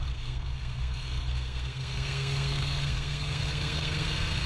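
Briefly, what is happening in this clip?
Supercharged Lotus Elise 111R's 1.8-litre four-cylinder engine, heard through heavy wind noise on an externally mounted camera as the car drives at speed.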